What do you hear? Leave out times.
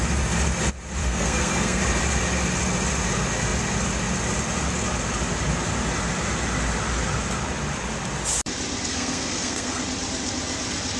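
CSX GE AC4400CW diesel-electric locomotive rolling slowly past at close range, its diesel engine giving a loud, steady low rumble.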